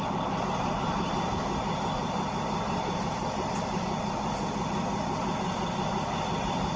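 Diesel passenger train idling steadily while it stands held at the station, waiting for its departure time.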